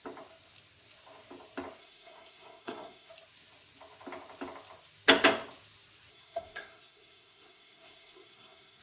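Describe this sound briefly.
Vegetables being stir-fried in oil in a non-stick frying pan.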